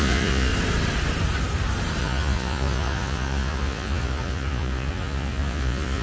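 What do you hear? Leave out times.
City street traffic.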